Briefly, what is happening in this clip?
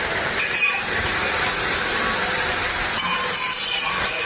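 A power tool or workshop machine running steadily: a harsh, even rasping noise with a thin, steady high whine above it.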